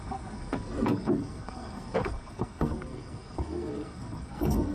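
Insects trilling steadily in the background, with scattered sharp knocks and taps, the loudest about a second in.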